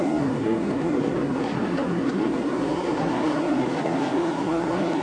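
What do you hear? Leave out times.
Ford 460 big-block V8 driving a fiberglass jet boat at cruising speed, a steady engine drone.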